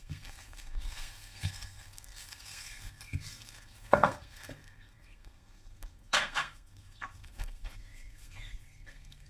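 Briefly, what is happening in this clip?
Biscuit dough being rolled out with a wooden rolling pin on a silicone baking mat and pressed into shape by hands in disposable plastic gloves: crinkling and rustling of the gloves with scattered soft knocks and taps of the pin.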